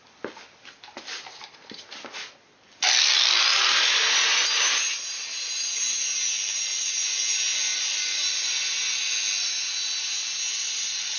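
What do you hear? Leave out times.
Angle grinder with a cut-off wheel cutting through square steel tube.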